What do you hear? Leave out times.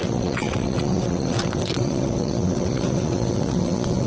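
Steady outdoor background rumble and hiss, with a few faint knocks.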